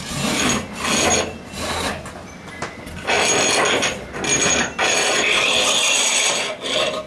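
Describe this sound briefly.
Rope being hauled by hand through a loft pulley, rasping and rubbing in irregular strokes.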